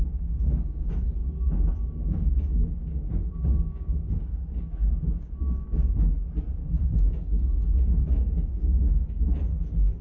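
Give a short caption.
Chiemsee-Bahn steam tram running on its metre-gauge track: a steady low rumble with irregular clacks and rattles from the wheels and carriage.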